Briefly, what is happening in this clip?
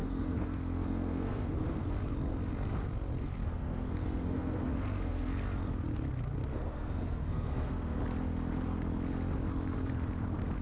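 Engine of an off-road vehicle running steadily under way on a gravel trail, heard from a camera mounted on the vehicle.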